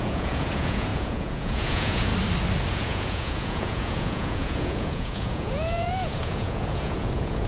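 Steady rushing wind. A louder hiss comes about one and a half seconds in, and a short rising whistled call about five and a half seconds in.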